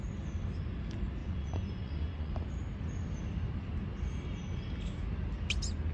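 Outdoor background: a steady low rumble with faint, short high chirps and squeaks here and there, and one brighter squeak about five and a half seconds in.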